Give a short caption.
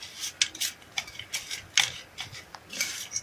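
Steel spoon scraping and clicking against a stainless steel plate in short, irregular strokes while mixing a crumbly khoya and grated-coconut mixture into a dough.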